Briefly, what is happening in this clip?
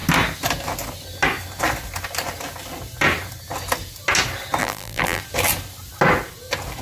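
Stiff clear plastic blister packaging crackling as it is pried open, among irregular sharp clicks and clinks of small metal air-hose fittings being pulled out and set down on the bench.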